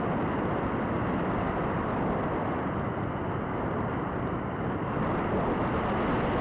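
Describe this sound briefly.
Steady loud rushing noise on a powered glider's onboard camera in flight.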